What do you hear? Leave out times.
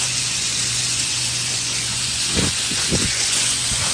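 Water spraying in a steady hiss onto leafy plants and mulch, with a few soft knocks now and then.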